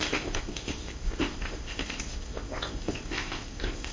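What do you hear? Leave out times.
Close-miked chewing and mouth sounds of people eating grilled beef steak, with scattered small clicks of forks and knives against plates.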